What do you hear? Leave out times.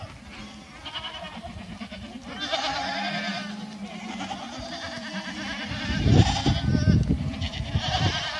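A large herd of goats and kids bleating, with many overlapping calls at different pitches throughout. These are typical of kids and nannies calling for each other at suckling time, when some kids are still looking for their mothers.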